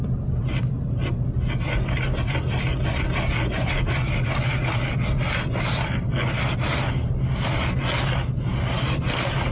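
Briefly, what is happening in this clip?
Plastic hand float rubbing across a wet acrylic super fine stucco finish coat on a foam board, in many short strokes with a couple of brief pauses.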